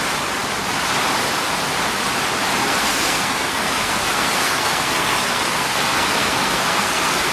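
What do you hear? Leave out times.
Steady rush of wind and sea water past a passenger ship under way, an even hiss with no breaks.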